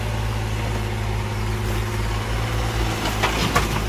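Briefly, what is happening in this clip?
Yanmar ViO mini excavator's diesel engine running steadily under hydraulic load while it digs.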